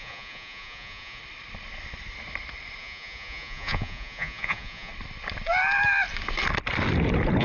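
A canyoner plunges into a plunge pool with the camera: after a soft hiss of running water, a knock about six and a half seconds in, then a loud churning rush of water and bubbles as the camera goes under.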